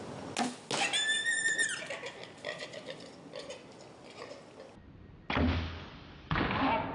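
A bow shot on a feral hog: the sharp snap of the bowstring, then the thwack of the arrow striking, and the hog squealing for about a second. The shot then plays again slowed down, with the two impacts spread apart and the squeal lower and drawn out.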